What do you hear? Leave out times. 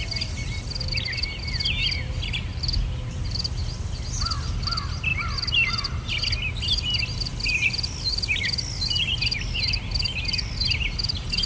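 Outdoor nature ambience: an insect calling in steady, even pulses, with many small birds chirping in short falling notes over a low steady rumble.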